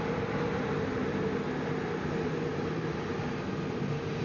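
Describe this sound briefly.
Loco-hauled passenger train running slowly past, pulled by an electric locomotive: a steady rumble and hum from the locomotive and coaches.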